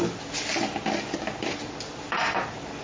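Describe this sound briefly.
A container of Country Time lemonade mix being opened and handled on a kitchen counter: irregular clicks, taps and scrapes.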